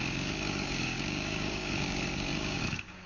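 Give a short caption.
Tanaka TBC-227 brush cutter's 23 cc two-stroke engine revving up and running at high revs.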